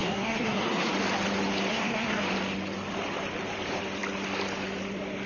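A boat engine running at a steady pitch under an even rush of water and wind, easing slightly in level about halfway through.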